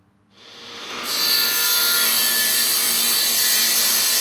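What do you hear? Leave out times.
Power saw cutting through a wooden board.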